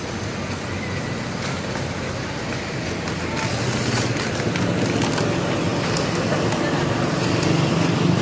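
Street traffic noise with a vehicle engine running, its low hum growing louder over the second half, and faint voices.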